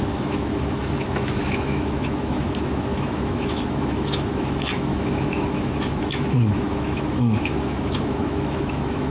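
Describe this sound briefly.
A person chewing a mouthful of fried duck and rice, with scattered light clicks of a spoon on the plate, over a steady low room hum.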